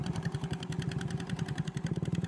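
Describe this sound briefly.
Engine of a two-wheel hand tractor running steadily under load as its cage wheels drag a levelling board through flooded paddy mud.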